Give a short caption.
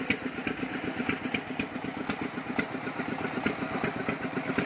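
Horizontal single-cylinder diesel engine of a công nông farm vehicle running steadily, with a rapid, even train of firing pulses.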